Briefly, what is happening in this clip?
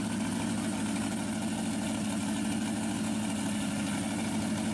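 Supercharged V8 of a 1971 Chevy Vega panel idling steadily through its side pipes.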